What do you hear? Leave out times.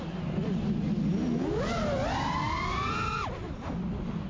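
GEPRC Mark5 FPV quadcopter's brushless motors and propellers whining.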